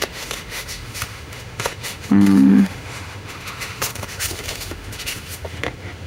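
Stiff cardstock ink swatch cards being handled and leafed through: faint light clicks and paper rustles. A short closed-mouth hum, about half a second long, comes about two seconds in.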